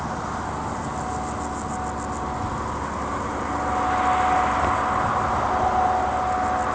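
Electric warning bell of an AŽD 71 level-crossing signal ringing as a rapid, high trill while the lights flash. A road vehicle's noise grows from about halfway through.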